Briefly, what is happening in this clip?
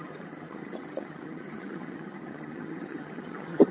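Steady hiss of wind and river water on the microphone, broken by a few short vocal sounds from the angler.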